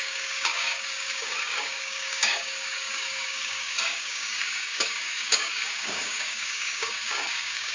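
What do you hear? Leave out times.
Chopped vegetables sizzling in hot oil in a kadai as they are sautéed together, with a spatula stirring and scraping them, its steady hiss broken by frequent short clicks against the pan.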